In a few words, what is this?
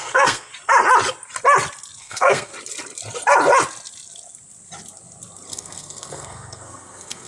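dog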